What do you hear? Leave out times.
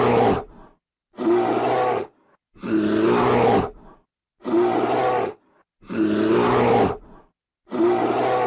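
Bear roaring.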